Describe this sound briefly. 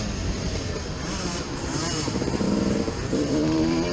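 Dirt bike engine heard from on board, revving up and dropping back over and over as the rider opens and closes the throttle through the gears.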